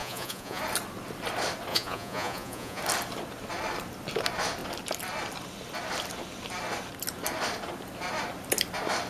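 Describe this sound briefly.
Irregular small crackles and clicks of a hard-boiled egg's shell being cracked and peeled by hand, mixed with chewing and biting sounds.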